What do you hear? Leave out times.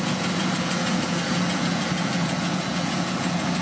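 Kubota DC-108X combine harvester running steadily as it cuts rice: a constant engine and machinery drone.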